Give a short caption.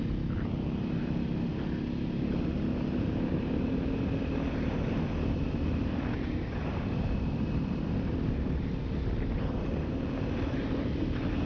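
Beta 500 RR-S dual-sport motorcycle's single-cylinder four-stroke engine running at a steady trail-riding pace.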